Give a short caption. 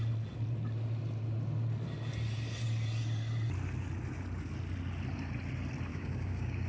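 Boat motor running steadily underway, a low hum, with water rushing and splashing past the hull.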